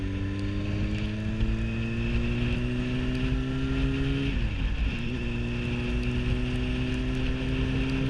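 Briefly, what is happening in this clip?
Sport motorcycle engine accelerating hard, its pitch climbing steadily.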